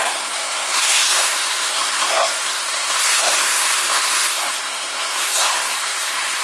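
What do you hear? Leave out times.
Chopped green chillies and onion sizzling steadily in a hot frying pan as the last of the seasoning liquid cooks off.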